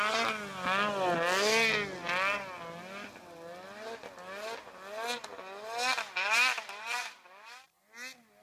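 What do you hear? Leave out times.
Snowmobile engine revving hard and repeatedly, its pitch swooping up and down with each burst of throttle.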